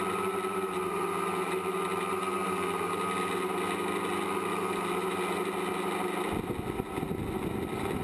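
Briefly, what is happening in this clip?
A tricopter's electric motors and propellers whine steadily in flight, heard through the onboard camera.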